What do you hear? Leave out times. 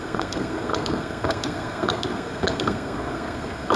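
Large red dome push buttons clicking as they are pressed by hand, each click registering one point on the display's score counter.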